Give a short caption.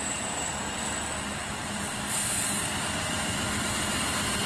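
Norfolk Southern freight trains passing: a double-stack intermodal train rolling by with steady wheel-and-rail noise.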